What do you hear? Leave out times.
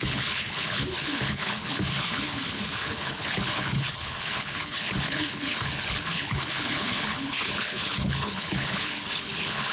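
A plastic food-prep glove crinkling and sticky tapioca-flour dough squishing as a gloved hand kneads it in a plastic mixing bowl: an irregular run of rustles and soft knocks.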